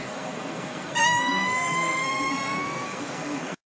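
A long, high, squeaky fart sound, one drawn-out note that rises slightly in pitch over about two seconds, starting about a second in, over faint hiss; the audio then cuts off abruptly.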